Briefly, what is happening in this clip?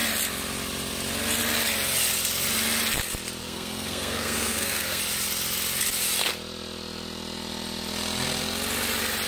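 Brush cutter with a nylon-line trimmer head running and cutting grass. Its pitch rises and falls as the throttle is worked.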